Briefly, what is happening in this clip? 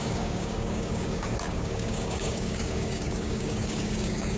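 Motorboat engine running steadily as a low hum under wind and water noise, with a couple of faint clicks.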